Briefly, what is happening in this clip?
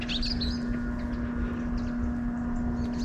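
Birds chirping in short calls.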